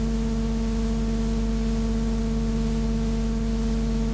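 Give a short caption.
Steady electrical hum with a stack of overtones over faint hiss, unchanging throughout. It is a fault of the soundtrack, not the trams.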